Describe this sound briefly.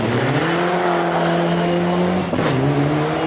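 Mitsubishi Lancer Evolution rally car's engine revving hard through a slide, with tyre squeal.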